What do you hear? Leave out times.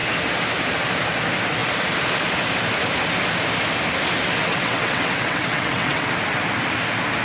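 Tractor-mounted mini combine harvester running steadily: the tractor engine and the harvester's machinery making one dense, even mechanical din that does not change.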